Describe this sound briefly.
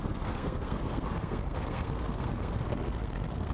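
Motorcycle engine running at road speed under steady wind rush on the microphone.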